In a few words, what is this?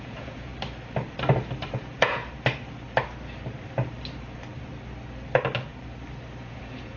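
frying food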